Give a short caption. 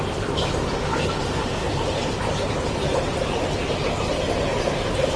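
Water running steadily into a tank from a pipe.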